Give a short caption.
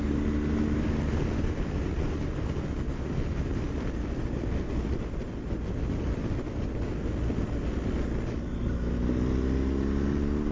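BMW R1250 GS boxer-twin engine riding along.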